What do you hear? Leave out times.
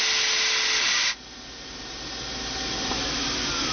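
Spiral bevel gear being ground on a CNC gear grinding machine: a steady hiss of the spinning cup grinding wheel working the teeth under coolant spray.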